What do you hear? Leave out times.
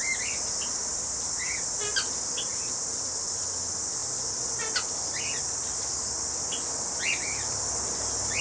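Constant high-pitched insect chorus.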